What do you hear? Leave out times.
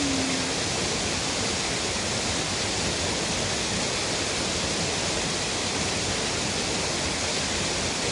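Waterfall cascading over rocks.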